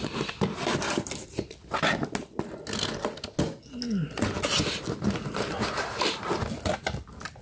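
Cardboard shipping box being opened by hand: packing tape slit and torn, flaps pulled open, with a run of cardboard scrapes, rustles and sharp clicks.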